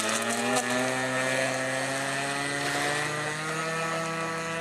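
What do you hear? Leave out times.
Radio-controlled seaplane's model engine throttling up.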